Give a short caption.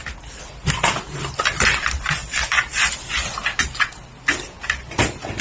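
A dog in a wire crate taking treats from a hand: irregular short clicks and knocks as it eats and shifts about on the crate's tray, the metal crate rattling now and then.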